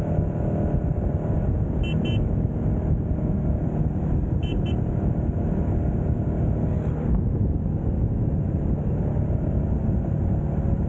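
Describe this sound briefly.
Royal Enfield Meteor 350's single-cylinder engine running steadily at cruising speed on the open road.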